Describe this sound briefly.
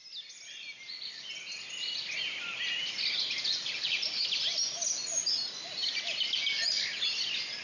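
Many small birds chirping and chattering together in a dense chorus.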